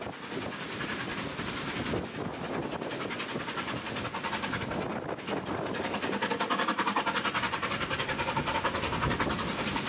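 A steam-hauled train passing at speed, its wheels clattering rapidly and evenly over the track, growing louder about halfway through.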